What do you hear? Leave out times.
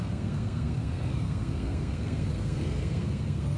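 Steady heavy road traffic: a continuous low rumble of engines and tyres, with passers-by talking at times.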